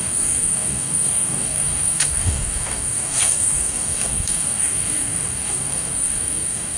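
Insects trilling in a steady, high-pitched, slightly pulsing drone, with a few sharp clicks in the middle.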